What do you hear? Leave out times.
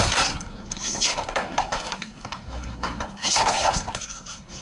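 Small metal parts clinking and clicking as a bicycle chain tensioner is fitted by hand at the rear axle: irregular light taps and rattles of metal on metal.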